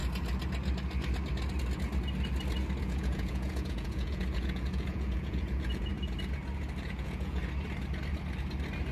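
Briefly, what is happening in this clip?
A vehicle engine running at a steady idle, a continuous low rumble.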